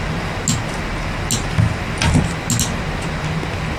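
Several faint computer mouse clicks, scattered and some in quick pairs, as text in a PDF is selected.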